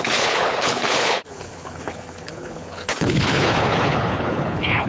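Two shots from an AR-15-style rifle, about a second apart. About three seconds in comes a single loud blast followed by a long low rumble: a Tannerite target exploding.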